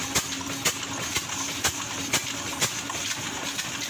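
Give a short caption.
Old Ruston Hornsby horizontal diesel engine running steadily, driving belts, pulleys and a grain mill.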